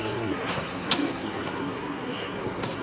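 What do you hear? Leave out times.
A long metal spoon stirring rice and coconut milk in an aluminium pressure cooker, giving scattered light clinks and scrapes against the pot over a steady hiss and low hum.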